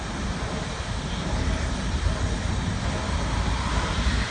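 Steady low rumble of heavy machinery, with no distinct beats or chuffs, from the Big Boy 4014 steam locomotive approaching slowly at a distance, mixed with highway traffic on the overpass.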